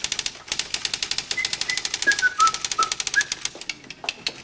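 Fast typing on a typewriter: a quick, even run of key strikes, about eight to ten a second. About halfway through, a few short high notes step down in pitch over the clicking.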